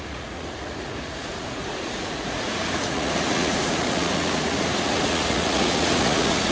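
Ocean surf washing and breaking against a rocky shore, growing steadily louder, with wind buffeting the microphone.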